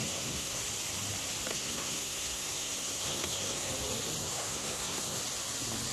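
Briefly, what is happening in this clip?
Steady hiss of a thin waterfall, running low in a dry spell.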